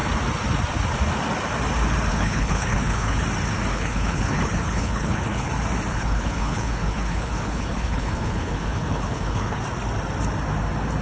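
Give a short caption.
Steady low rumble of motor-vehicle noise.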